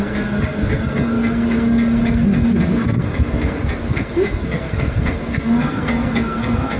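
A faint, steady ticking about three times a second, with a low steady hum for a few seconds near the start.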